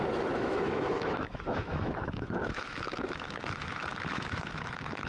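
Car driving on a snow-covered road: a steady rumble of road and wind noise. About one and a half seconds in, a dense crackle of short clicks sets in.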